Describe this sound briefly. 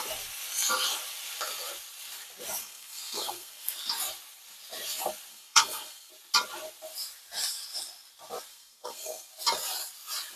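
Two red spatulas tossing and stirring sliced bell peppers and onions in a wok: fairly quiet, irregular scrapes and soft knocks of the spatulas against the pan, stroke after stroke with short pauses.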